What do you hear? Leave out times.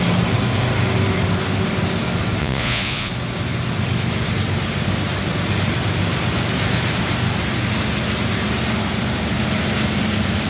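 Union Pacific freight train passing close by.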